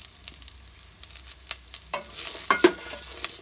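Broccoli florets sautéing in a stainless-steel pot, stirred with a spoon: scraping and knocking strokes against the pot, busier in the second half.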